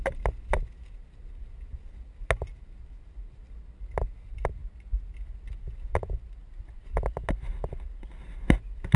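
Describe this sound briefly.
Mountain bike ridden over a rough dirt singletrack, rattling and clattering with irregular sharp knocks as it bounces over bumps.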